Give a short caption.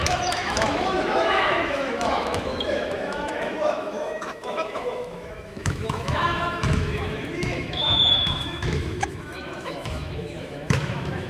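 Voices talking indistinctly in the background, with scattered sharp knocks throughout.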